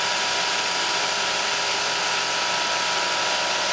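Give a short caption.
Woodworking spindle moulder running steadily while it cuts a wooden workpiece on a pneumatically fed, automated table.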